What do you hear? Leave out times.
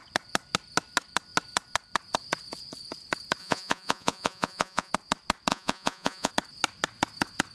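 A large knife chopping raw meat by hand on a wooden cutting board.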